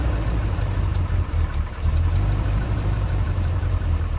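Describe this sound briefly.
The 1977 Corvette's L82 350 small-block V8 idling steadily.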